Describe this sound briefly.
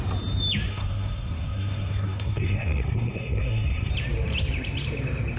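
Outdoor bush ambience: birds chirping and calling now and then.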